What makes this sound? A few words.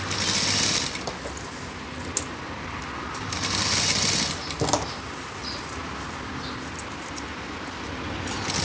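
sewing machine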